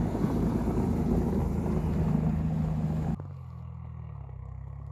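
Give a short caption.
Small tracked all-terrain vehicle's engine running steadily as the vehicle moves off slowly over snow.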